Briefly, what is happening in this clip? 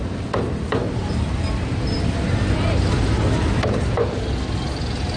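Meat cleaver chopping roast duck on a thick wooden chopping block: sharp knocks in quick runs of several strokes, with short pauses between the runs.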